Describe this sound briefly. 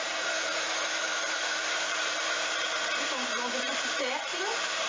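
Embossing heat gun running steadily, blowing hot air with a constant motor whine to melt embossing powder on card.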